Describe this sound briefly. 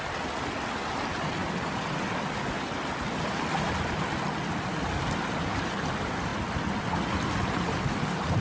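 Steady wash of river water rippling and lapping right at the microphone, which sits just above the surface.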